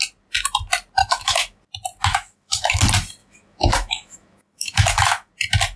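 Computer keyboard keys clicking in short, irregular clusters with brief pauses between them, as blocks of text are copy-pasted into a code editor.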